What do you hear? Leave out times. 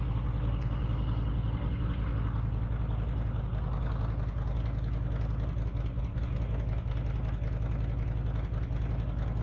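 Cruiser motorcycle engine idling steadily while stopped, a constant low rumble with no revving.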